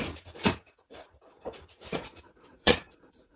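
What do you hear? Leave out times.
Gym cable machine knocking and clanking during a hand-flexor pull.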